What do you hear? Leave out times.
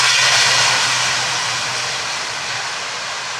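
ATR 72-500 turboprop airliner's two Pratt & Whitney PW127 engines running, a hissing propeller rush with a high steady whine, slowly growing louder as the aircraft comes closer.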